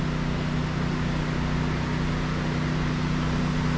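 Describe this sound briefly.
A steady, low mechanical hum with a few unchanging tones, under an even hiss.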